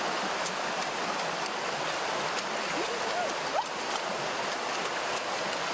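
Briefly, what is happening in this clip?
Steady rushing of a flowing stream over rocks.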